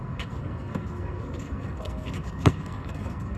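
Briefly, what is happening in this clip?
A basketball bouncing hard on a court.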